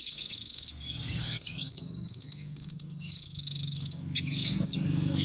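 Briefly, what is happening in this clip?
Blue nuthatch calling.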